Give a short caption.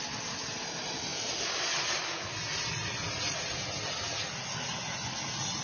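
Gas torch flame hissing steadily as it singes the hair off a beef head.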